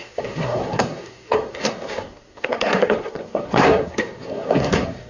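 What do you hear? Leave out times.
A metal tool-chest drawer sliding open and a long wrench being lifted out of its plastic case, with a run of clattering knocks and rattles.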